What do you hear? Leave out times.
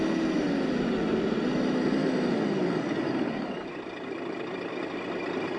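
Scale RC 8x8 military trucks running through gravel with a truck-engine-like drone that rises and falls in pitch as they pull.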